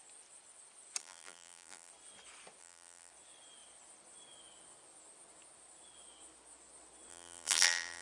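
Beeman QB78 CO2 air rifle firing a single shot near the end, a sharp crack. A few light clicks come a second or two in.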